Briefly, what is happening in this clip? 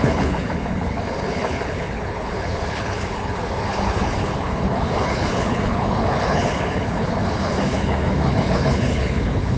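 A freight train's container wagons rolling past at speed, a steady rumble with the clickety-clack of wheels over the rail joints.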